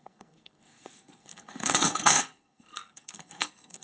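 Metal hand tools (wrenches, pliers, a cross wrench) clattering and clinking in a plastic storage drawer as a hand rummages through them: a loud burst of rattling about two seconds in, then scattered single clinks.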